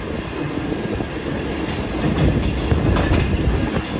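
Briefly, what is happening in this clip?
Passenger train running along the track: a steady rumble with wheels clicking over rail joints.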